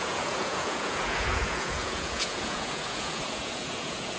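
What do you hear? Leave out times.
Steady rushing, water-like noise, with a few short dull low thumps along the way.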